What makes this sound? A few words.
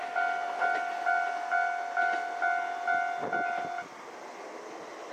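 train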